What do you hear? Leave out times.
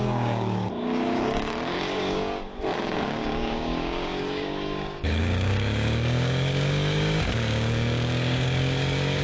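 Mercedes-AMG G63's tuned 5.5-litre twin-turbo V8 accelerating hard through a full Quicksilver exhaust. Its pitch climbs through each gear and drops back at each shift.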